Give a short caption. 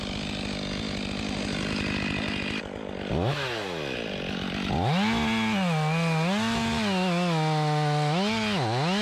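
Two-stroke chainsaw revved up and cutting wood in three long runs, its pitch dipping each time the chain bites, and dropping back to idle between the runs.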